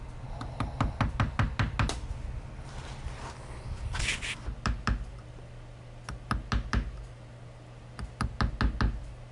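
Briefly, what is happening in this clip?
Hammer tapping a straight wood chisel to cut an inlet into a walnut grip blank held in a vise.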